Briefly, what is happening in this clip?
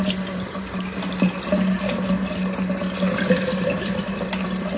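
Bathroom tap running into the sink, the stream splashing over hands rubbing a small toy monster truck clean, with a steady low hum underneath.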